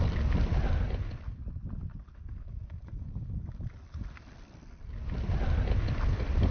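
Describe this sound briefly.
Mountain bike riding down a dry dirt singletrack: wind buffeting the bike-mounted camera's microphone, with tyre noise and rattle from the bike.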